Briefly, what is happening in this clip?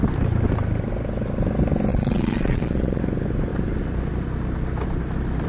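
A motorcycle running steadily at low speed, with wind rumble on the microphone.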